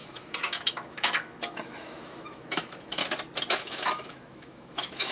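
Steel hand tools at work on a 1964 Harley-Davidson Sportster ironhead's cylinder head bolts: a socket wrench, sockets and extensions giving irregular metallic clicks and clinks.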